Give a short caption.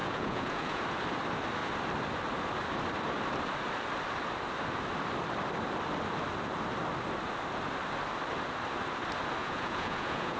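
Steady rush of wind over the microphone of a bicycle coasting fast downhill, with road noise.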